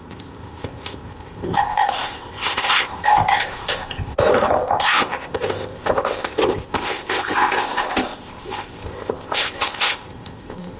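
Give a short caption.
A steel spoon clinking and scraping against steel pots as chutney is ladled out: a run of irregular metallic clinks, some with a short ring.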